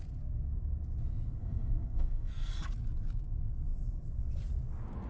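Low, steady rumble of a Chevy Silverado pickup driving slowly, heard from inside the cab, with a few light clicks and knocks; a wider hiss comes in near the end.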